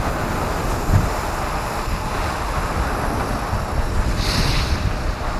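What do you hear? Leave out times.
Wind rushing over the microphone of a skier's camera during a downhill run, a steady noisy rush heaviest in the low range.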